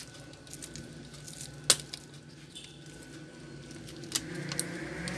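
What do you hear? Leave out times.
Plastic screen bezel of a netbook display lid being pried off by hand.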